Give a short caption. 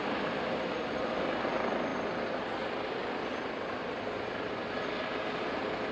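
Airbus H145M helicopter's twin turboshaft engines and rotors running steadily as it settles from a low hover onto the ground.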